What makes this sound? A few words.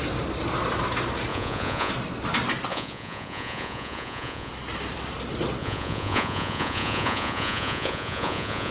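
boat engine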